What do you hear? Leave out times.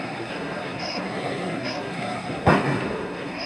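Steady machine-shop background noise.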